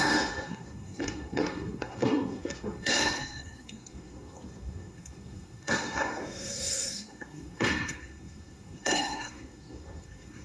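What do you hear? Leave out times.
Metal spoon and fork clinking and scraping against a plate.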